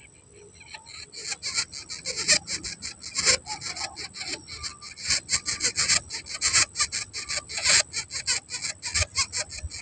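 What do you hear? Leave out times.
Dry grass of a nest rustling and crackling in quick, irregular bursts as an adult greater coucal works food into its nestling's gaping mouth.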